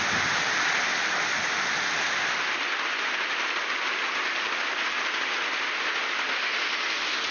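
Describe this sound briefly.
Heavy hailstorm: hailstones and rain pelting the ground in a steady, dense rush of noise.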